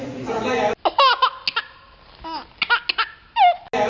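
A short man's word, then about a second in a sharp cut to an edited-in clip of high-pitched giggling laughter in several short bouts.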